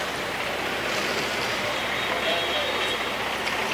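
Steady road-traffic noise with faint voices in the background, a continuous even rumble and hiss with no distinct events.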